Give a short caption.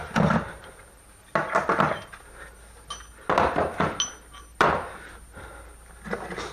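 Metal hand tools clinking: steel sockets and wrenches being picked up and set down in a socket set's plastic case, a series of sharp knocks with short metallic ringing.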